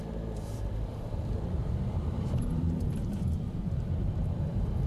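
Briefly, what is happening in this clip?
Car driving, its engine and road noise heard from inside the cabin.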